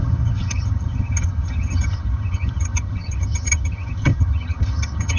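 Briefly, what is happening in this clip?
Small metallic clicks and clinks of a hand tool working screws as a steering-wheel quick-release base is bolted onto the hub.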